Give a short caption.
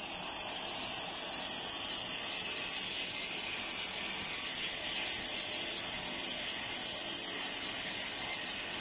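Band saw running with its blade cutting through a block of rosewood, giving a steady high-pitched hiss.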